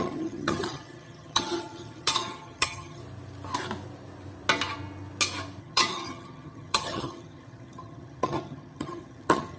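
Metal spatula knocking and scraping against a wok while chilli paste is stirred in the sauté stage, with irregular clinks about once or twice a second. The strokes stop about nine and a half seconds in.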